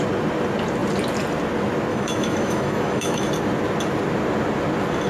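Cooking oil being poured from a small bowl into a steel pot, then a few light clinks of a metal spoon against the pot, the loudest about two and a half seconds in, over a steady faint hum.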